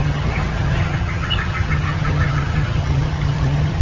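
Ducks quacking faintly a few times over a steady low outdoor hum.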